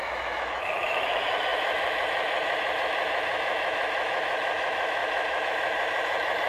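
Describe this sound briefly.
Remote-controlled Steyr model tractor running while it drags a metal roller over sand, a steady whining engine-like drive sound.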